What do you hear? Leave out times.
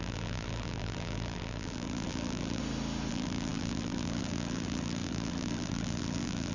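Norwood LumberMate LM29 portable bandsaw mill running, its engine driving the band blade through a log as it saws a beam. It is a steady engine note that shifts in pitch and loudness several times.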